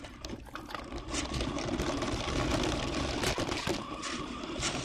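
RC car driving, heard from a camera mounted on it: a steady noise of its drive and wheels with many rattling knocks and clicks.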